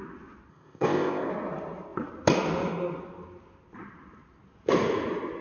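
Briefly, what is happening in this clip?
Tennis rally.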